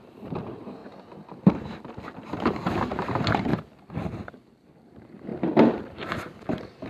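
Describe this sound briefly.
Cardboard box and clear plastic packaging of a trading-card collection box being opened and handled: irregular rustling and crackling of plastic in bursts.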